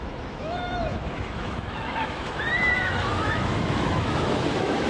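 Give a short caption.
Philadelphia Toboggan Coasters wooden roller coaster train rumbling along its track, with riders' voices and shouts over it.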